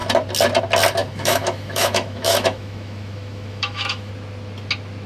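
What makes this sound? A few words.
ratchet wrench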